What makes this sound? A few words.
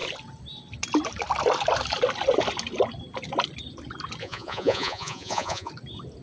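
fish splashing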